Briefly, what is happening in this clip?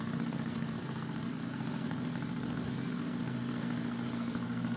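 Vintage Villiers motorcycle engine firing in a few short bursts.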